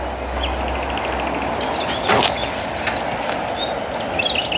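Small birds chirping faintly in short high calls over quiet outdoor ambience, with a brief scuffing noise about two seconds in.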